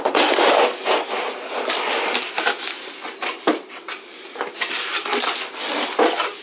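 Cardboard box being opened and handled, with irregular scraping, rubbing and light knocks of cardboard. Near the end comes the crinkling of plastic bags as the packed cables are grabbed.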